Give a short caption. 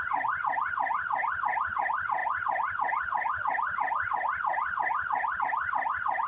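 Australian police car siren on its yelp setting.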